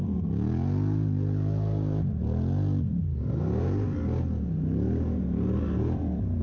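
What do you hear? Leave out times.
ATV engine revving up and down over and over as it is ridden.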